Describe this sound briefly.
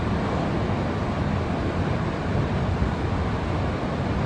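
Steady rush of ocean surf breaking, mixed with wind on the microphone.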